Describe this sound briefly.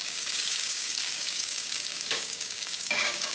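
Food frying in oil with a steady sizzle, while a metal spatula scrapes and knocks on the pan in frequent irregular strokes as diced potatoes are turned.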